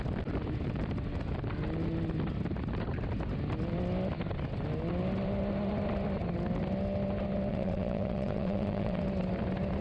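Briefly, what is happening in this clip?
Can-Am Maverick X3 Turbo RR side-by-side's turbocharged three-cylinder engine, fitted with an HMF single exhaust, running hard at speed.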